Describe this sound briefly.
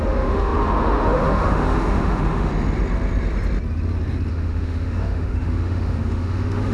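Yamaha Ténéré 700's parallel-twin engine running as the motorcycle rides a loose gravel road.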